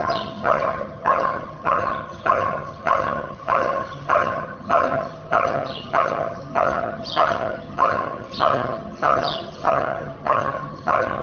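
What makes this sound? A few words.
dog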